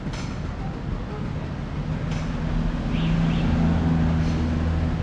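Motor vehicle engine running amid road noise. A deeper, steady engine hum swells in about one and a half seconds in and stays loudest through the middle.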